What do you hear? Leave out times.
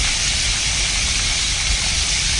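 Water spilling down the tiers of a cascade fountain, a steady rushing splash.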